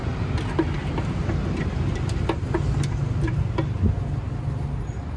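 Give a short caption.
Steady rumble of road traffic, with scattered clicks and knocks of a spoon against a plastic blender jar as slushy smoothie is scooped out.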